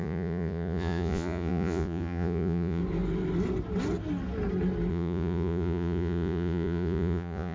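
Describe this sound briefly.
Four-rotor turbocharged Mazda RX-7 rotary engine running hard, heard loud from inside the cockpit as a steady high engine note.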